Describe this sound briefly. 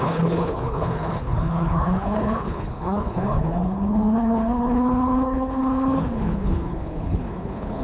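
Large-scale RC trucks running: the 8S electric Losi DBXL-E and gas-powered Losi 5Ts, their motors revving up and down in pitch again and again, at times several at once.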